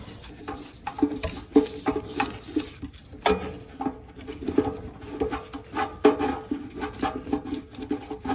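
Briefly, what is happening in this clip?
A new fuel shut-off valve being turned by a gloved hand up into the threaded fitting under a snowblower's gas tank: small irregular clicks of metal and plastic parts.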